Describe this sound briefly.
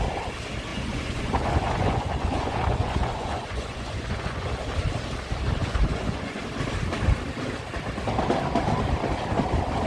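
Passenger train rolling along the track: a steady rumble and rattle of the cars on the rails.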